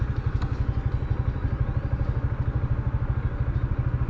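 Motorcycle engine idling while stopped at a traffic light: a steady, rapid low pulsing.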